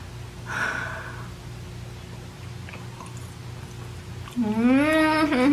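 A woman hums a long, pleased "mmm" while tasting her food, starting near the end and sliding up and down in pitch. Under it runs a steady low room hum, and there is a short breathy sound about a second in.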